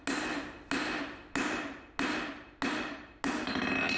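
Hand hammer blows on red-hot steel held in tongs on an anvil, forging a flat onto the taper of a punch: six evenly spaced strikes, about one every two-thirds of a second, each ringing briefly. Near the end comes a quick rattle of lighter ringing taps.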